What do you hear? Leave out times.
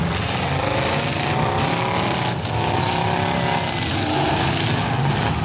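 Demolition derby cars' engines revving hard over and over, the pitch climbing and dropping in surges, over a steady din from the arena.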